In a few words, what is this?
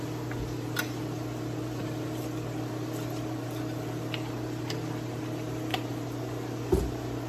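spoon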